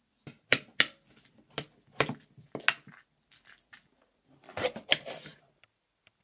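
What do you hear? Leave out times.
A metal fork and knife clinking and scraping against a glass food container while salmon is broken up into cottage cheese: a run of sharp separate clinks.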